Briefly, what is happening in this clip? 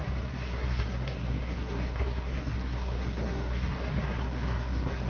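The steady low drone of a motor grader's diesel engine working the road ahead, over a constant rush of bike tyres on loose gravel and wind on the microphone.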